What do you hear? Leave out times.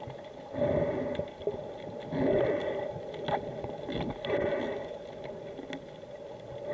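Muffled water sloshing and splashing around a camera held just under the surface in shallow water.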